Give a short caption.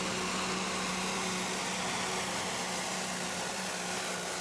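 Pulling semi truck's diesel engine running loud and flat out under load.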